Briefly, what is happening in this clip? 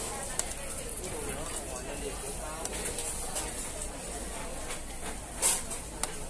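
Restaurant background: steady chatter of other diners over a low hum, with several sharp clinks of a metal fork and spoon against a ceramic plate.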